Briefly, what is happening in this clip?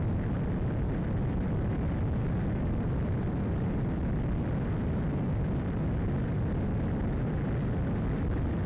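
Motorcycle riding along a gravel road, heard from an on-bike camera: a loud, steady rumble of wind on the microphone mixed with engine and tyre noise, with no change in pace.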